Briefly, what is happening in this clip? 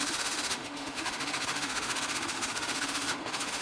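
Sanding stick rasping back and forth in quick strokes against the edge of a 2 mm styrene sheet, sanding its overhang flush with the plastic part underneath.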